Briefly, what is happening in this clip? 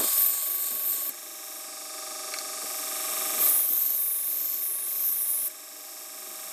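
Belt grinder running with a steady hum while a steel knife blade is ground against its abrasive belt.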